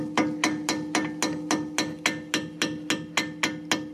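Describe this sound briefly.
A small hammer tapping a brake pad retaining pin into a Mercedes-Benz AMG front brake caliper.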